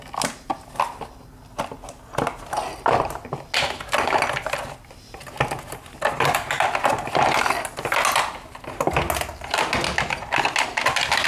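Plastic clicks, knocks and scraping from wire harness connectors being pushed through the bottom of an empty plastic headlight housing as the housing is handled, in several bouts of rapid clicking with short pauses between.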